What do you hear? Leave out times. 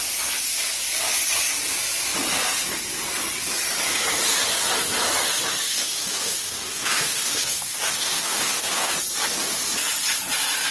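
Pressure-washer jet spraying water onto a car's bodywork and wheel: a loud, steady hiss of spray that rises and falls in strength.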